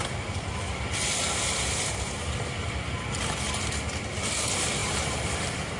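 Wind and handling noise on the microphone: a steady low rumble, with a sharp click just after the start and two stretches of hiss, about a second in and again about four and a half seconds in.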